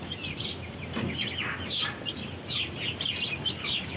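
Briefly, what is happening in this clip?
A brood of day-old chicks peeping without a break, many short falling peeps overlapping, while the broody mother hen clucks low a few times.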